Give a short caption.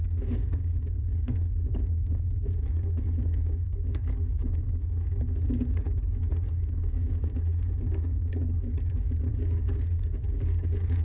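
Steady, loud rumble of tyres rolling over a gravel trail, mixed with wind buffeting an action camera's microphone, with a faint crackle of loose stones throughout.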